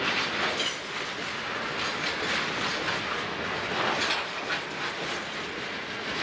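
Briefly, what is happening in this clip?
Coal hopper cars of a long Conrail coal train rolling past close by: a steady rumble with the clickety-clack of steel wheels over the rail joints.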